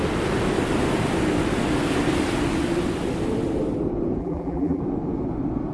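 Wind and choppy lake water lapping, a steady rushing hiss over a low rumble. The hiss cuts off about three and a half seconds in, leaving only the low rumble.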